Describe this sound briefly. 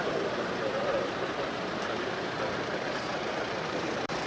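Farm tractor engines running steadily, with many people talking over them.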